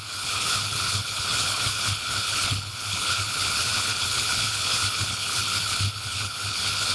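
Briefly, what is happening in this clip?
Car cruising at highway speed: a steady rush of tyre and road noise over a low drone.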